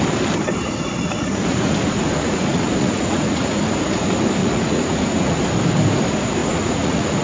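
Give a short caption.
Steady low rushing and rumbling of open-air rainforest ambience as a thunderstorm approaches, with a thin, constant high tone over it.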